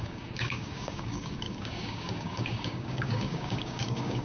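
Wire whisk stirring a milk-and-spice marinade in a mixing bowl: faint, irregular light clicks and taps.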